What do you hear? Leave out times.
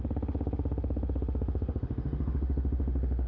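Yamaha Raptor 700R ATV's single-cylinder four-stroke engine running under way, its pitch rising and falling with the throttle.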